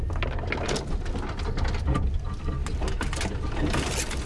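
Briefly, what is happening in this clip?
Suzuki Jimny 4x4 driving slowly along a rough unsurfaced lane: a steady engine rumble with frequent knocks and rattles from the body and suspension over the bumps.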